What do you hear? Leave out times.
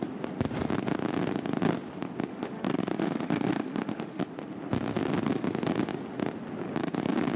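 Italian daytime fireworks (diurno): a dense, unbroken barrage of bangs and crackling reports from bursting shells and salutes, going on without a pause.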